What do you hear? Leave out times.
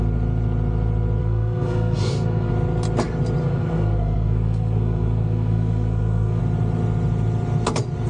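Volvo EWR150E wheeled excavator's diesel engine running steadily under load, with a whining tone that dips and rises slightly as the machine works, and a few sharp knocks.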